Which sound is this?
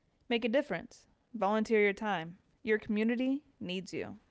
Speech > Solo speech
PSA – Volunteer in Your Community
A motivating PSA encouraging people to volunteer and strengthen their communities. Script: "Make a difference. Volunteer your time. Your community needs you."
CommunityLove, GiveBack, MakeADifference, PSA, PublicService, SupportLocal, Volunteer